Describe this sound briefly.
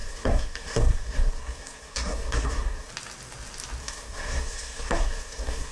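Rice, egg and Chinese sausage frying in a nonstick pan, a soft sizzle under repeated scrapes and knocks of a metal ladle and spatula stirring and turning the rice against the pan.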